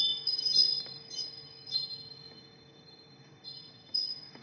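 Wind chime ringing: several high, overlapping tones struck irregularly, a cluster in the first two seconds and a few more near the end, each left to ring and fade.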